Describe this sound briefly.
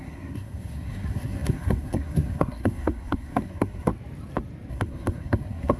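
Meat cleaver chopping grilled pig head meat on a round chopping block.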